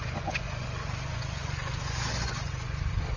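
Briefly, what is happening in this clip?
Car engine running slowly at low revs: a steady low rumble whose pitch drifts up and down now and then as the car creeps on its tyre.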